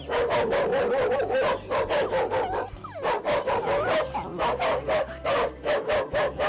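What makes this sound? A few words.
dog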